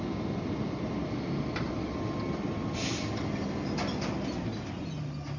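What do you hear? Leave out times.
Garbage trucks working a trash route: diesel engines running.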